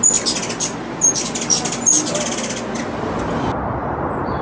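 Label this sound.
songbird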